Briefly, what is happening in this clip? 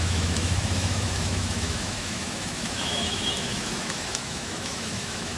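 Banana flower pakora patties sizzling as they shallow-fry in hot oil in a pan: a steady frying hiss with a low hum underneath at times.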